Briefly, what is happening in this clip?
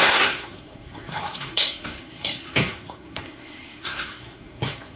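Plastic fork tapping and scraping on a plastic plate in small, quiet clicks.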